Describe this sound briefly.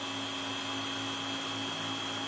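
Spindle of a 1310 CNC engraver running with a steady high whine while a small end mill dry-cuts a brass plate.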